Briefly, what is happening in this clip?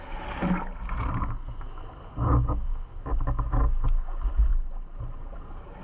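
Surf and whitewater splashing and sloshing against a surfboard, heard from a camera mounted on the board at the waterline, with heavy low rumbling as the water buffets it. The level surges and drops unevenly as waves wash past.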